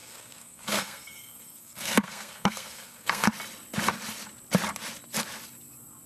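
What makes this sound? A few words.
water pouring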